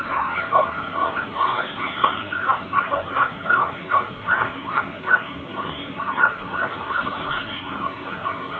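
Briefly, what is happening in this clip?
A pack of hunting hounds baying faintly, many overlapping calls.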